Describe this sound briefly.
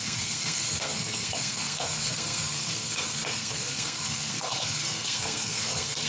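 Fried rice sizzling in an aluminium wok while a metal spatula stirs and scrapes through it, with many small scraping clicks over a steady hiss.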